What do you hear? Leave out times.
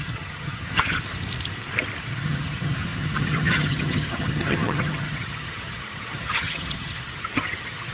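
Canoe paddling: paddle strokes in the lake water with water trickling and dripping, marked by scattered sharp splashes.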